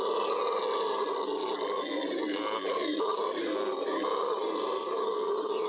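Venezuelan red howler monkey howling: one loud, deep, continuous roar that carries on without a break.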